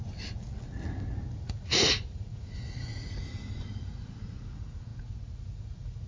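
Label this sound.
sneeze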